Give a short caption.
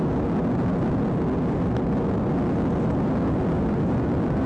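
Patrol car driving at well over 100 mph, heard from inside: loud, steady road, tyre and wind noise over the engine's drone.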